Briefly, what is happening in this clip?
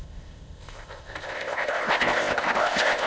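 A low rumble.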